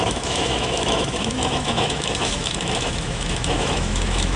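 Handheld kitchen blowtorch running steadily, its flame searing halved bone marrow in a pan, with a low rumble that comes up near the end.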